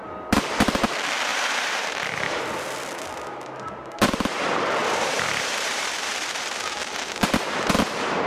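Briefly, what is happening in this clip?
Fireworks display.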